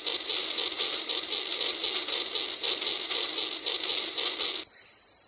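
Battery-powered toy trains running on plastic track: a dense, even whirring rattle of small gear motors and wheels on the track joints. It cuts off suddenly about four and a half seconds in.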